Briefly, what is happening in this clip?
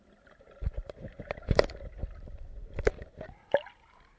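Muffled underwater sound heard through a submerged camera housing in a rock pool: a faint, steady wash of moving water.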